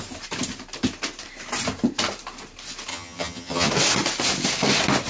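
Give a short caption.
Miniature pinschers rummaging in a cardboard box of packaged dog food: crinkling plastic wrap and paper with scuffs and knocks against the cardboard.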